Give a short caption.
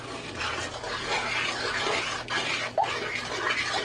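Wooden spoon stirring sugar and water in an aluminium pan, scraping steadily along the bottom where undissolved sugar has settled.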